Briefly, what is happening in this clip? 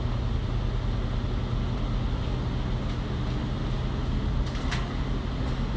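Inside an ADL Enviro500 MMC double-decker bus with a Cummins L9 Euro 6 straight-six diesel, running steadily at speed: a continuous engine and road drone with low steady tones.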